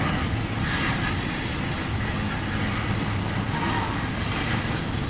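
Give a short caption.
CSX coal train's hopper cars rolling past close by: a steady rumble of steel wheels on rail, with a few faint clicks scattered through it.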